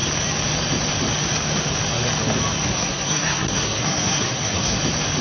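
Hand-held gold sparklers burning, a steady fizzing hiss with a few faint crackles over a constant low hum.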